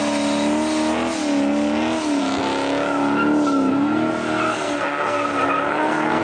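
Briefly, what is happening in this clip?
A 1999–2004 Ford Mustang doing a burnout and donut: the engine is held at high revs, its pitch wavering up and down as the throttle is worked.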